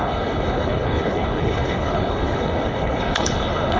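Steady ballpark crowd murmur, then a single sharp crack of a wooden bat hitting a pitched baseball about three seconds in.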